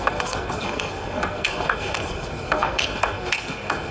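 Table tennis rally: the celluloid ball clicking off the table and the players' rubber-covered bats in quick alternation, several sharp ticks a second.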